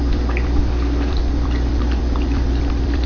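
Chewing of a soft jam-and-chocolate sponge biscuit: faint, irregular mouth clicks over a steady low hum.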